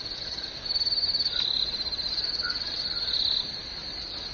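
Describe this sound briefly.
Crickets trilling steadily at a high pitch.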